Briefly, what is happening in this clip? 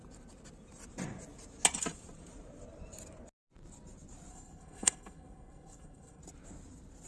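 A small knife slicing the peel off a ripe papaya in soft scrapes, with now and then a sharp click against a steel plate, about seven in all.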